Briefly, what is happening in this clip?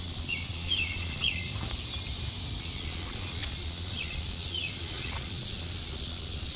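Outdoor ambience: a steady low rumble and a high hiss, with a few short chirps from a small bird scattered through it.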